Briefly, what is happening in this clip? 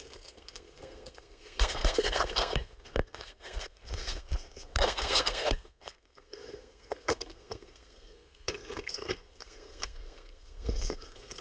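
Metal climbing gear clinking and jangling (carabiners and the fixed chain against rock), with scuffs of boots on rock.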